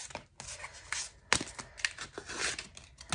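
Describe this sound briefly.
Paper banknotes and cash envelopes being handled.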